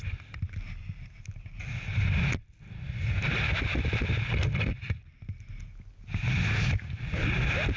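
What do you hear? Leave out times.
Snow shovel scooping and throwing deep snow, heard through a camera mounted on the shovel.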